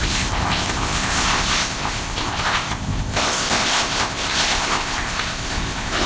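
Rustling and crinkling of a disposable protective gown as it is shaken open and pulled on over the arms, over a low steady hum.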